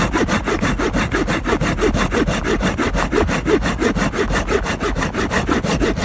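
Folding hand saw cutting through a wet dead maple log with fast, even back-and-forth strokes, the teeth rasping through the wood.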